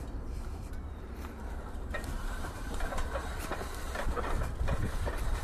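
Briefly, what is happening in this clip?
Windone K20 fat-tyre electric bike riding over a rough dirt trail: a steady low rumble.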